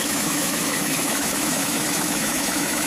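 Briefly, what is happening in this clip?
Small rocky forest stream running steadily, water trickling and splashing over stones into a shallow pool.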